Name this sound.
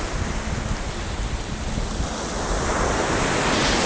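ocean surf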